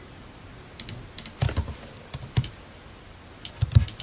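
Scattered clicks and taps of a computer keyboard and mouse, some in quick little clusters, with short quiet gaps between them.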